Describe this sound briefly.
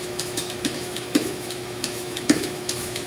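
Pen tip tapping and clicking on an interactive whiteboard as words are handwritten on it.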